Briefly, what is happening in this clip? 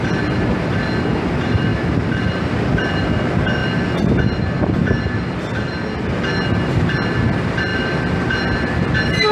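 CC 206 diesel-electric locomotive running past close by.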